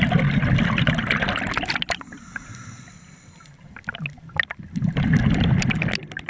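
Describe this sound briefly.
A scuba diver's regulator breathing underwater.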